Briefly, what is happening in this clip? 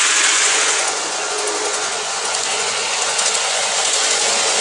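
Model trains (a TOMIX 209 series and a KATO E259 series) running on the track: a steady mechanical whir and rattle of the motors and wheels on the rails.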